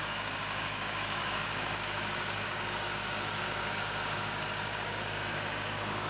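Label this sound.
diesel generator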